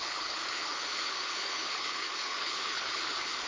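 Corded electric drill with a paddle mixer running steadily, stirring liquid rubber waterproofing mastic in a plastic bucket: an even motor whir with a faint high whine.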